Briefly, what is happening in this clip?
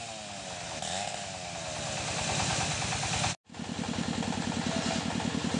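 Engine-driven saw cutting teak logs: its pitch sags as the cut bites and recovers, again and again.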